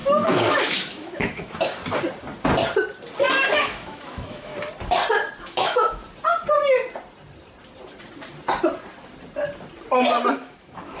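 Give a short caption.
A man's wordless pained vocal sounds: repeated sharp breaths, groans and coughs.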